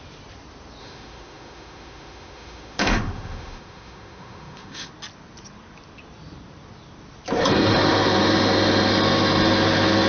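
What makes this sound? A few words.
drill press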